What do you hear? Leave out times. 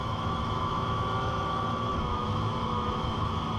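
Yamaha SXR 600 triple snowmobile's three-cylinder two-stroke engine running under way at steady, fairly high revs, with a constant rush of low noise underneath.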